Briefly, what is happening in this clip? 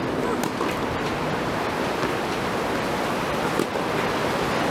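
Tennis balls struck with rackets in a feeding drill.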